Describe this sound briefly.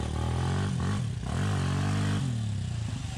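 Yamaha Raptor 350 quad's single-cylinder four-stroke engine revving up and back down again and again as it is ridden through deep water.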